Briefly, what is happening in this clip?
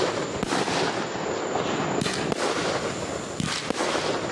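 Consumer aerial fireworks firing shot after shot.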